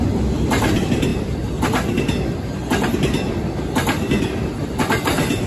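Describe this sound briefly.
Intermodal freight cars rolling past over jointed rail: a steady rumble broken by repeated clickety-clack as the wheelsets strike the rail joints.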